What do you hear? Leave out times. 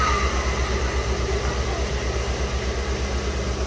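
Compressed-air equipment of the D51 70 steam locomotive, which runs on air from two compressors on its tender: a steady low pulsing drone throughout.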